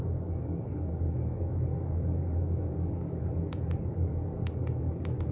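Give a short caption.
A steady low hum.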